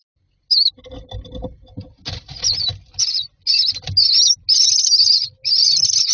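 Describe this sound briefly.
Common myna nestlings giving rapid, high-pitched begging calls as an adult feeds them.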